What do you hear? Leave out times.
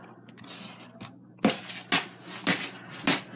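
A string of sharp taps and short rustles at irregular intervals.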